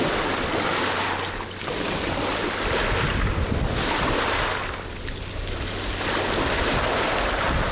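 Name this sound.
waves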